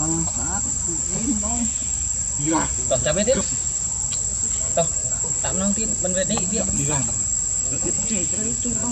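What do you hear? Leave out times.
Insects calling in one steady, high-pitched drone.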